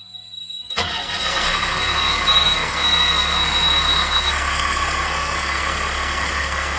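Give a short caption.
A high, steady warning buzzer from the helm panel.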